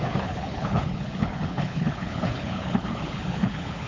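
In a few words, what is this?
steam train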